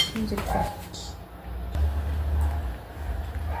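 A metal fork clinks sharply once against a dish just after the start, with a brief ring. Quieter eating and handling sounds follow, with a low rumble in the second half.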